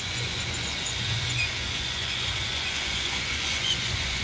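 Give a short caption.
Model Roco V90 diesel locomotive running along the track with its tank wagons, giving a steady low hum and hiss that slowly grows a little louder. It is the loud running noise that the owner could not fix and puts down to the locomotive itself, not to the rails, which are clean.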